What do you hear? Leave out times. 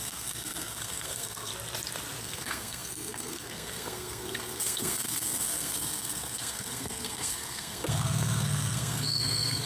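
Vadai batter deep-frying in hot oil in an aluminium kadai, a steady crackling sizzle with small pops.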